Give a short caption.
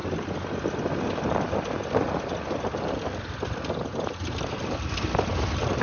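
Classic Land Rover driving over a rough, stony desert track, heard from the cab: a steady low engine drone with frequent knocks and rattles from the body.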